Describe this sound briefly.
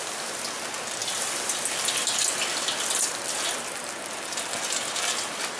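Garden hose spraying water onto burning magnesium shavings in a galvanized steel tub: a steady hiss of spray and steam.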